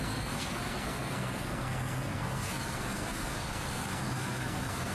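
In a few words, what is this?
road traffic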